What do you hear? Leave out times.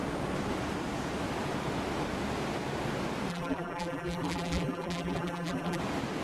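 Loud steady rushing noise.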